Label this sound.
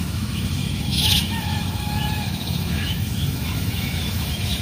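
train horn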